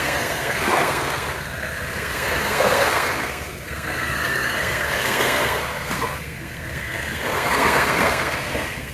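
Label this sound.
waves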